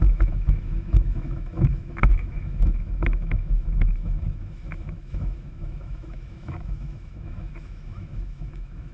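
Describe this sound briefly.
Windsurf board planing fast over choppy water, with wind buffeting the rig-mounted action camera's microphone and frequent sharp slaps of spray and chop on the board.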